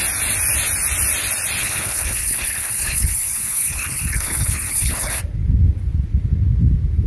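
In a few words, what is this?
spray paint can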